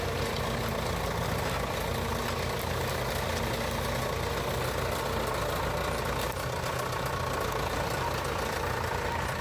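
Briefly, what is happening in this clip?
Diesel engine of a vintage Fordson Dexta tractor running steadily.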